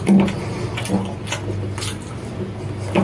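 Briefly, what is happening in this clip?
Close-miked eating sounds: chewing with wet mouth clicks and lip smacks.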